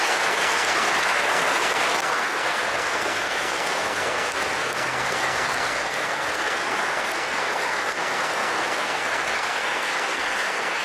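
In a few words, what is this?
audience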